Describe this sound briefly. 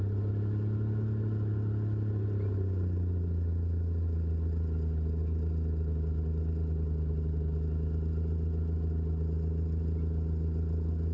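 Cat 627 scraper's diesel engine running loud, heard from the operator's cab.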